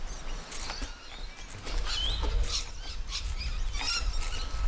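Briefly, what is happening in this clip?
Trials bike hopping on a wooden log rail: repeated knocks and thuds of the tyres landing on the wood and ground, over a steady low rumble, with a few short bird chirps.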